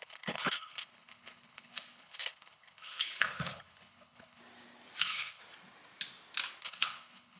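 Heat tape pulled from a desktop tape dispenser and torn off, with small clicks and rustles of paper and blanks being handled: a string of short sharp snaps, the loudest and longest near the end.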